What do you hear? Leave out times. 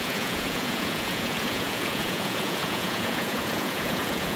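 Small forest stream rushing and splashing over stones and roots, a steady rush of running water.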